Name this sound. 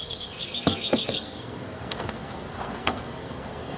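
bird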